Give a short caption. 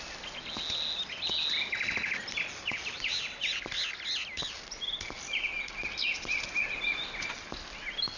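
Birds chirping and trilling throughout.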